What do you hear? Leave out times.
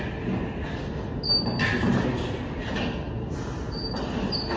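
Intermittent scrapes and knocks of plastering work, from trowels and tools on the hawk and bucket and from a rolling metal scaffold, echoing in a large hard-walled room over steady background noise. A few very short high squeaks are mixed in.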